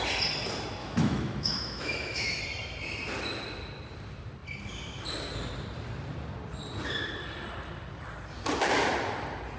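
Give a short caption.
Squash rally.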